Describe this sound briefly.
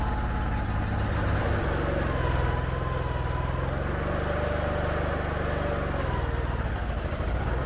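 Kubota DF752 three-cylinder gas engine of a Genie scissor lift running just after a cold start on choke, working harder as the hydraulic drive is engaged.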